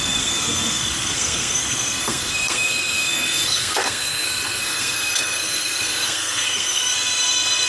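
Milwaukee M18 cordless heat gun running, its blower fan giving a steady whine with several high tones while it shrinks heat-shrink tubing. A few light clicks, the sharpest about three and a half seconds in.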